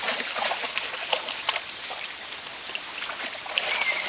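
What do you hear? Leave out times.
A pug and a Patterdale terrier splashing and paddling in shallow pond water.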